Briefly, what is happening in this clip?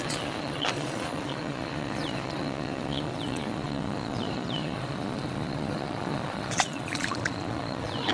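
Outdoor ambience: a steady, high-pitched insect trill, with scattered short chirps and a few sharp clicks over a broad background hiss and faint low hum.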